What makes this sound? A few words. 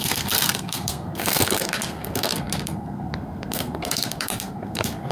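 plastic wrapper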